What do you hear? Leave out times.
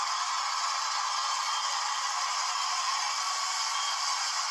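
Loud, steady static hiss with no tone or rhythm in it.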